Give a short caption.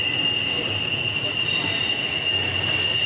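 Wheels of a passing double-stack intermodal freight train squealing steadily on a sharp curve: flange squeal, several high ringing tones over the continuous rumble of the wheels on the rails.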